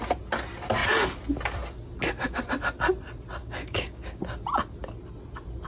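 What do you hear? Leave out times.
Golden retriever puppy shifting and scratching about inside a wooden toy box: soft scattered rustles and clicks, with a few short faint squeaky sounds.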